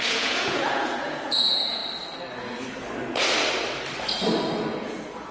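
Steel longswords clashing in a bind, with a high metallic ring from the blades starting a little over a second in and a shorter ring after another contact about three and a half seconds in. Hissing bursts of movement and footwork sound between the contacts, echoing in a large hall.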